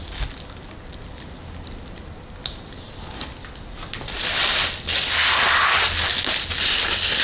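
Plastic bubble wrap around a box crinkling and rustling as hands work it open, much louder from about halfway through. A single sharp click comes about two and a half seconds in.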